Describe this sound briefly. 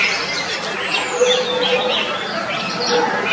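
Many small birds chirping over a steady background hiss.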